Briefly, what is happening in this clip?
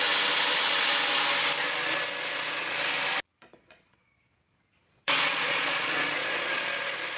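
A table-mounted power saw running and cutting pine boards fed on a sliding crosscut table: a steady motor whine with the blade cutting through wood.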